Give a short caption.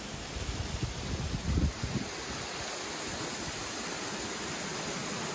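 Heavy tropical downpour: a steady rushing hiss of rain, with a stream of runoff pouring off the roof edge.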